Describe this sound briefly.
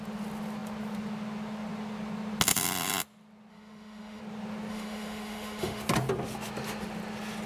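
MIG welder tack welding a 1/8-inch steel plate onto the car body.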